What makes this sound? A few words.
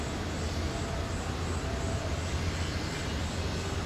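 traffic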